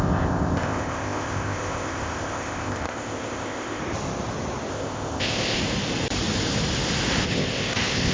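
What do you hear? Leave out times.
Ocean surf breaking and wind buffeting the microphone, a steady rushing noise that shifts abruptly several times.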